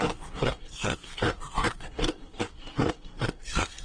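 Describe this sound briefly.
Hard ice being bitten and chewed.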